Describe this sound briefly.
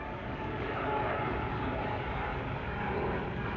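Jet engines of a departing Boeing 777 at takeoff power, climbing out and growing steadily louder as it nears, with a steady whine that slowly drops in pitch.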